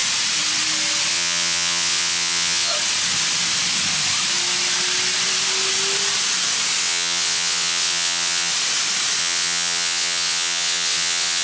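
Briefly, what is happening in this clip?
Steam hissing steadily from GWR Modified Hall 4-6-0 steam locomotive No. 6990 standing at a platform.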